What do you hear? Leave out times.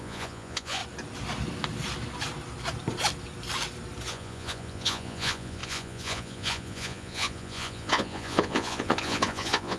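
A metal spoon scraping and pressing flour through the mesh of a plastic strainer, in many short scratchy strokes.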